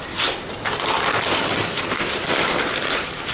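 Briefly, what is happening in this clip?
Newspaper crinkling and rustling in irregular bursts as hands fold and press it around a banana-leaf-wrapped rice parcel.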